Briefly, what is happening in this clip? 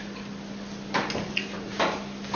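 Close-up eating by hand: wet chewing and short sharp mouth smacks.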